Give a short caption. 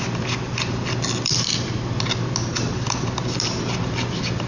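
Scattered light clicks and scrapes of small tools and plastic and metal parts as an Amazon Echo Spot is taken apart, over a steady low hum.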